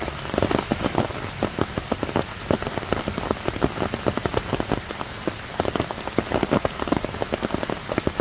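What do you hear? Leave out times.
Heavy rain falling steadily on leaves, grass and stone, a dense spatter of many individual drop hits.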